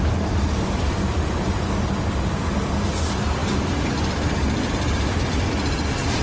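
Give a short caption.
Steady low rumble of a passenger train coach running along the track, heard from inside the carriage.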